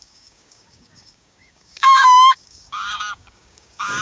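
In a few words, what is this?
goose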